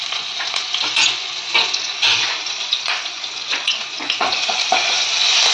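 Ginger-garlic paste and chopped green chillies sizzling in hot oil in a frying pan, with scattered crackles and pops. The sizzle grows louder and steadier near the end as a wooden spatula stirs them.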